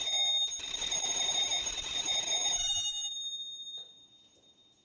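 Altar bells rung in a loud, continuous jangle at the elevation of the chalice, marking the consecration. The jangling stops about three seconds in and the ringing fades away over the next two seconds.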